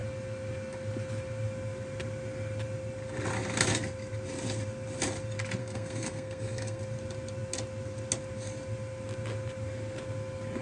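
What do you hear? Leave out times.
Model train running on the layout: a steady whirring hum with scattered light clicks of wheels on the track.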